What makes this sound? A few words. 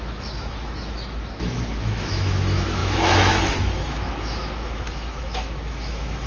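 stools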